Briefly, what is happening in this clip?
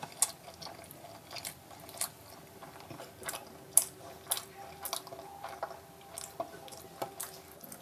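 Close-miked eating sounds: wet chewing and mouth clicks while eating puri soaked in chicken curry, with fingers squishing through the curry. Irregular short clicks throughout.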